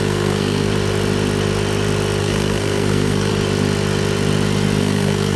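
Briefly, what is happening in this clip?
Honda Monkey minibike's small single-cylinder four-stroke engine running under way, its valves freshly adjusted.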